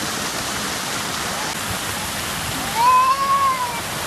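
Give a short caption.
Splash-pad fountain jets spraying steadily onto wet concrete.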